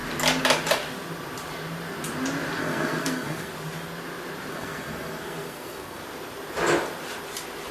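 Plastic and metal clicks and scrapes of a Phottix wireless flash transmitter being slid into a camera's hot shoe, a short cluster of clicks about half a second in.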